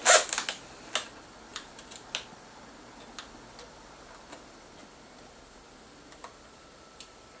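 Light clicks and ticks of small plastic and metal parts being handled inside a Sony DSR-PD170P camcorder during reassembly: one sharper click near the start, then scattered faint ticks.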